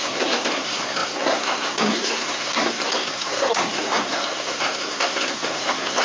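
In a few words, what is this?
rain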